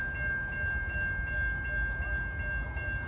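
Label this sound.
train horn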